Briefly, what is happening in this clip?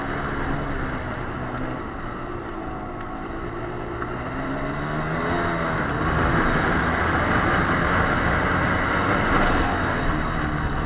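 Yamaha 125 cc dirt bike engine under way off-road, its pitch rising and falling with the throttle, with wind noise on the helmet-mounted microphone.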